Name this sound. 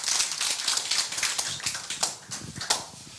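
applause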